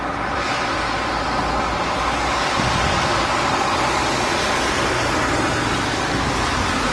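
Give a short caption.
Car traffic on a snow-covered street, with a car's engine and tyres drawing slowly nearer and passing.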